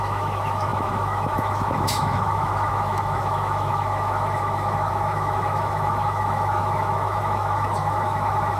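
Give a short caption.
Aquarium filtration in a fish room running: a steady electric hum with a wash of moving water.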